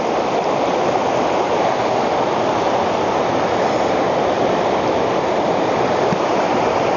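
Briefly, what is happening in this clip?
Shallow, rocky river rushing steadily over stones: a loud, even wash of flowing water.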